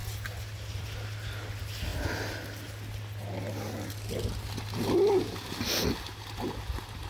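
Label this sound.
dogs splashing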